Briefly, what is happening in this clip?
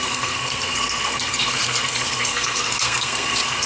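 Sliced sweet potatoes deep-frying in hot oil in a metal pan.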